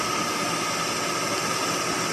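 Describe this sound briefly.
Diesel engine of a truck loaded with acacia logs working under load as it climbs a dirt slope, a steady running sound that slowly grows louder as the truck comes closer.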